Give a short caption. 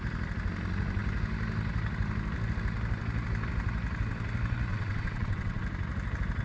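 Pit bike engine running under load on a muddy uphill climb, its note rising and falling with the throttle.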